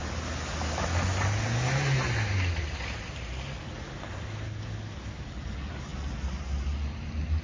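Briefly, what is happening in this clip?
Cars driving slowly through floodwater on a street, engines running low and steady while the tyres push through and spray the water.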